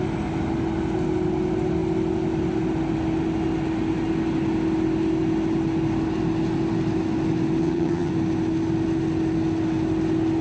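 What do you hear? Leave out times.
Krone Big X 1100 self-propelled forage harvester chopping maize under load, its engine and chopper running with a loud, steady hum, joined by the Fendt 930 tractor pulling the silage wagon alongside.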